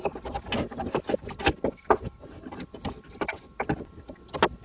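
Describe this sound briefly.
Irregular clicks, taps and knocks of tools and wood being handled on a workshop bench, with a few louder knocks.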